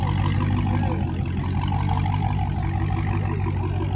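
A car engine running with a steady low drone, with faint voices in the background.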